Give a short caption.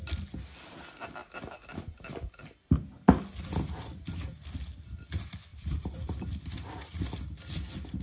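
Cauliflower florets being tossed by hand in a glass mixing bowl.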